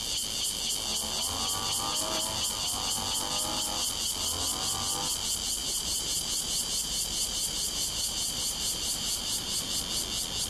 新福里, Guanshan Township - Cicadas sound
Cicadas sound, Traffic Sound, Lawn mower, Very hot weather
Zoom H2n MS+ XY